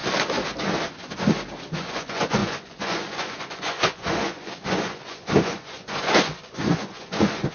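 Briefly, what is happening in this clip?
Polystyrene packing peanuts rustling and clicking as hands scoop them out of a cardboard box, a dense, irregular crackle.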